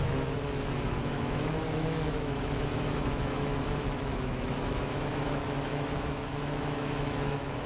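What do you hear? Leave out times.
A small multirotor drone's motors and propellers running steadily, heard from its own onboard camera, with a hum whose pitch wavers slightly as it manoeuvres, under a hiss of wind.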